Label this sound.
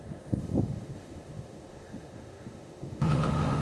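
truck engine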